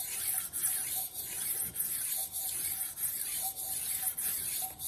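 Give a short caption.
Steel knife blade, held in a guided sharpener's clamp, stroked back and forth across a whetstone.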